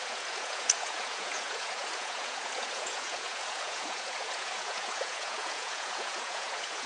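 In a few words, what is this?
river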